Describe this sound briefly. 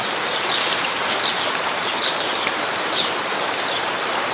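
A river flowing steadily, with small birds chirping now and then.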